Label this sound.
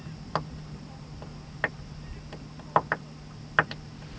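water lapping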